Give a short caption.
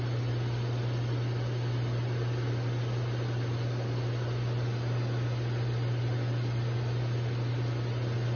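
Hydromassage bed running: its pump and water jets give a steady hum over a constant rushing hiss.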